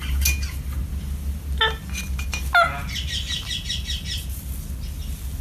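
Indian ringneck parakeet giving two short, sharp calls about a second apart, then a quick run of rapid chattering.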